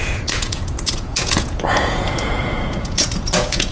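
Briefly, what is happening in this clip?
Eggshell cracking and crunching as fingers break and pick apart an unhatched goose egg over a stainless steel sink: a scattered series of sharp clicks, with softer scratchy noise between them.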